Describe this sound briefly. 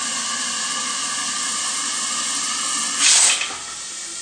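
Liquid nitrogen being drawn from a dewar through a withdrawal tube into a cryocautery canister: a steady hiss of boiling, venting nitrogen with a faint whistle.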